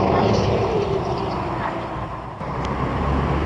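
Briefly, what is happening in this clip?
Scania V8 diesel trucks pulling away and driving past one after another, engines working up through the gears with breaks in the drone at each shift.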